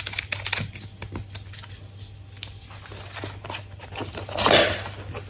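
Small hard-plastic clicks and rattles of a GoPro camera mount being handled: the camera's quick-release buckle slid out of and back into the chest mount's base plate. The loudest sound is a single louder slide-and-snap about five seconds in.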